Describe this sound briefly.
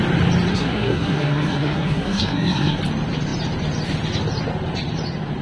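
Steady background hum and noise.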